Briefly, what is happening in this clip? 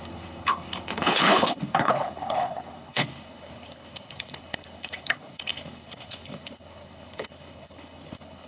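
Eggs being handled on a kitchen counter.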